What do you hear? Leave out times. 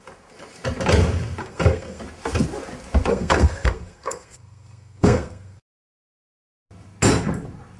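Irregular banging and clattering against a door.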